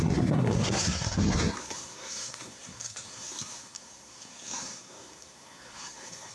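Loud rustling and uneven thumps of a person getting up and moving through long dry grass close to the microphone, lasting about two seconds, then only a faint background.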